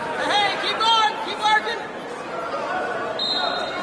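Gymnasium crowd murmur with a spectator shouting loudly three times in quick succession in the first two seconds. A brief thin high-pitched tone sounds near the end.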